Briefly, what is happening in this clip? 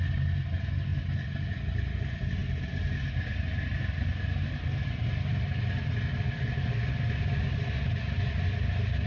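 1970 Chevrolet El Camino's 565 cubic-inch full-roller big-block V8 idling.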